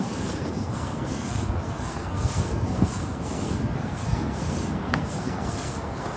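Walking footsteps scuffing on pavement at a steady pace, about two steps a second, over a low rumble of street noise.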